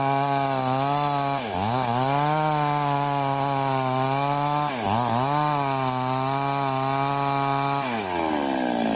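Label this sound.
chainsaw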